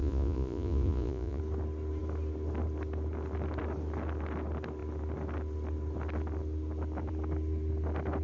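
The outboard motor of a small aluminium boat under way, running at a steady cruising speed with an even low drone, and irregular short rushes of wind or water over it. It cuts off suddenly near the end.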